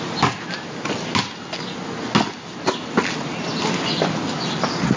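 Basketball bouncing on a concrete driveway, several sharp bounces about a second apart, followed by a louder hit near the end.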